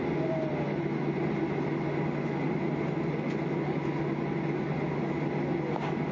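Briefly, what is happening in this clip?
Steady cabin noise inside a Boeing 737-800 standing still on the ground: a constant ventilation hum with a thin steady high whine.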